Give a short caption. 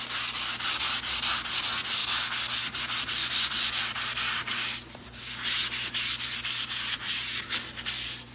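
A sponge scrubbing back and forth over a wet stainless steel stovetop, working the degreaser into stuck-on grease and grime, with a few brief pauses.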